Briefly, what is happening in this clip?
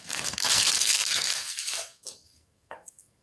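Foil wrapper of a Match Attax trading-card booster pack being torn open and crinkled by hand.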